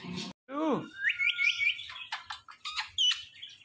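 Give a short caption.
Indian ringneck parakeet calling.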